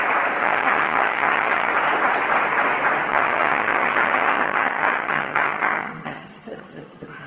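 Live audience applauding, a dense spread of many hands clapping that dies away a couple of seconds before the end.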